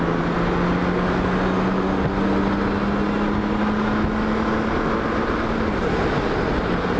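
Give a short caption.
Touring motorcycle engine accelerating hard to pass.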